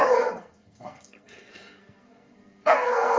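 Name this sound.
dog bark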